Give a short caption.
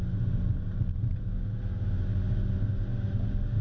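A 2003 Mazda Miata's 1.8-litre four-cylinder engine running hard, heard from inside the cabin with road and wind noise. The engine note holds fairly steady and shifts in pitch a few times.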